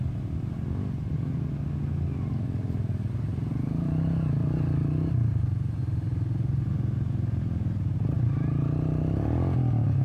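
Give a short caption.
Dirt bike engine running close by and revving as it labours up a muddy bank.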